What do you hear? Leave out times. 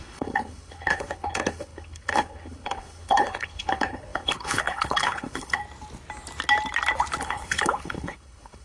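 A large dog lapping water from a bowl.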